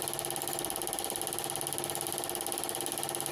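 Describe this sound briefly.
8mm film projector running: a rapid, even mechanical ticking from the film-advance mechanism over a steady motor hum.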